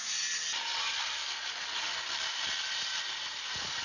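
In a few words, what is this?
circular saw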